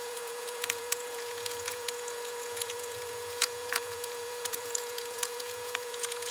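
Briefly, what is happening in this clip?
Thin wooden dovetailed box panels being pressed together by hand: scattered small clicks and wood-on-wood taps as the joints seat.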